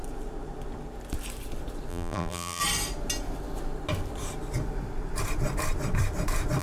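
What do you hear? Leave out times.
Chef's knife on a wooden cutting board.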